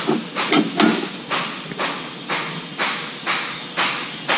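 Metal cab-door hardware being tightened and worked by hand: three sharp clicks in the first second, then soft rasping strokes about twice a second.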